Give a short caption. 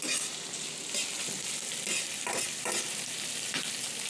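Sliced onion, bell pepper and garlic sizzling steadily in margarine in a stainless steel skillet, sautéing until soft. A slotted spatula scrapes and knocks against the pan now and then as the vegetables are stirred.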